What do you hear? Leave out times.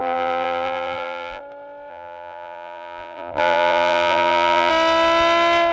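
BMW E60 M5's V10 through a Fi Exhaust valved system with the valves open, accelerating hard: the engine note climbs steadily in pitch.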